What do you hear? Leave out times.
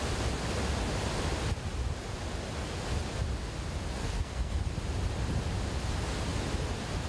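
Loud, steady rushing of a large volume of released water pouring down a concrete dam spillway, with a heavy low rumble.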